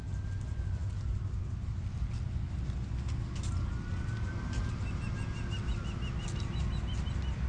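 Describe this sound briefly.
Outdoor ambience: a steady low rumble.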